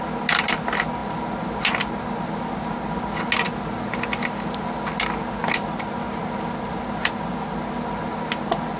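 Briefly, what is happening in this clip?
Glass marbles clicking against each other and the wooden parts of a hand-turned wooden rotary marble lift: scattered sharp clicks at irregular intervals, some in quick clusters, over a faint steady hum.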